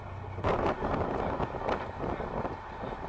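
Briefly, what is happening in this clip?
Fishing boat's engine running steadily.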